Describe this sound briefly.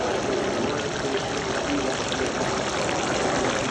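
Pot of chicken curry boiling on the stove, bubbling steadily.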